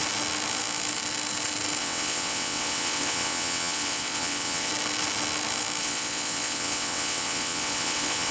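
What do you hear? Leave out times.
Welding arc of an automatic pipe welding tractor laying a vertical seam on a steel pipe: a steady, even hiss with a constant hum underneath.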